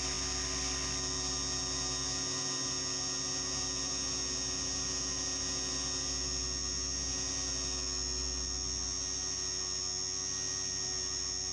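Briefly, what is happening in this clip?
Radio-controlled helicopter's motor and rotor spooling up.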